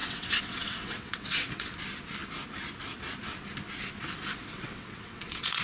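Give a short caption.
Scissors snipping thin paper, with paper rustling and creasing as strips are folded and pressed by hand: irregular short, sharp snips and scratchy rustles with pauses between.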